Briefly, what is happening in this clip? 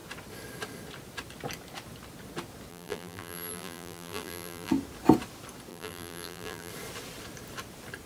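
Close-up chewing of a bite of blanched rapeseed greens.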